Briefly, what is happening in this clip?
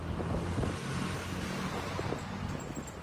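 Highway traffic: a vehicle passes close by.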